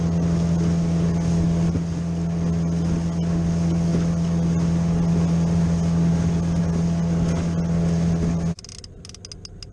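Small boat's outboard motor running at a steady cruising speed, with water and wind rush from the hull under way. It stops abruptly about eight and a half seconds in, leaving a much quieter wash of water and a few sharp clicks.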